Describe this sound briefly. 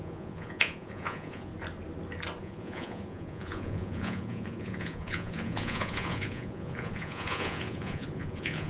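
Close-miked chewing of a mouthful of shawarma: wet mouth smacks and clicks at irregular intervals.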